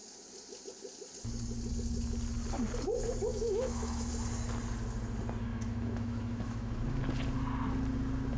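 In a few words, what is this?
drone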